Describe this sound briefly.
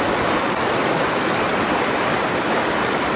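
River water rushing steadily over rocks and small riffles.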